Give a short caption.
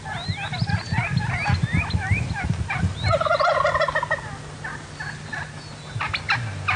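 Rio Grande wild turkeys calling from the roost.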